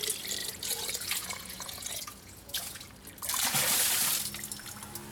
Hae-An Temple海安宮 - Getting the water from the well
Getting the water from the well 打井過程聲
West Central District, Tainan City, Taiwan, March 2014